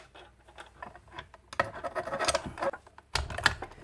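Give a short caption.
Irregular clicks, knocks and rattles of a miter saw's clear plastic blade guard and its metal linkage arm being fitted back on by hand.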